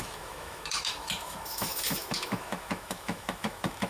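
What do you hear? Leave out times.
A screwdriver working at the seam of a Peugeot BE4 gearbox casing as the two halves are pried apart.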